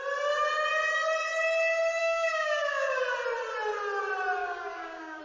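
A single siren wail: the pitch rises slowly for about two and a half seconds, then falls steadily, and the sound cuts off suddenly near the end.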